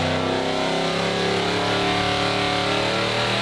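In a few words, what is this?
race truck engine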